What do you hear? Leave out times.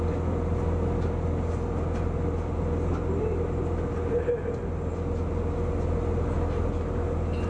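Diesel railcar running along the line, heard from inside the carriage: a steady low engine drone with constant hum tones over the rumble of the wheels.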